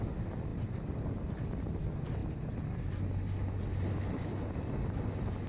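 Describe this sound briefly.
Mercury 15 hp Pro Kicker four-stroke outboard running steadily, pushing the boat along at slow trolling speed, with wind buffeting the microphone and water washing past the hull.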